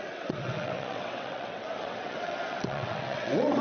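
Two darts thudding into a bristle dartboard, sharp and short, a little over two seconds apart, over a steady murmur of a large crowd in a hall. Near the end, voices from the crowd swell with a rising and falling call.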